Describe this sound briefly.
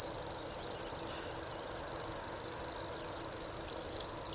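Common grasshopper warbler (Locustella naevia) reeling.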